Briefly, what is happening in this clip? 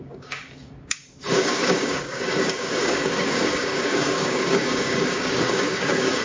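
3D-printed band saw: scattered clicks and knocks as its blade tensioner and wheel are handled and adjusted.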